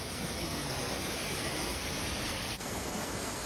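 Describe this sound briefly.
Waterfall rushing, a steady, loud, unbroken wash of falling water heard close to the falls.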